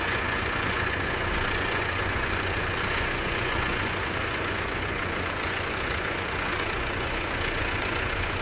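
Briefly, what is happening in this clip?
Vintage tractor engines running steadily while ploughing.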